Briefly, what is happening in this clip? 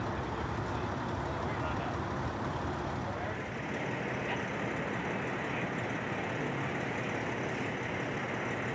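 Steady rush of highway traffic passing close by.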